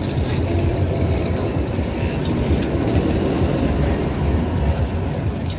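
Ice Breaker steel roller coaster train rolling along its track on a test run, a steady rumble as it approaches.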